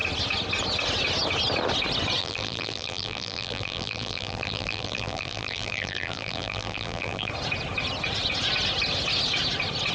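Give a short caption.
Wild birds chirping and calling.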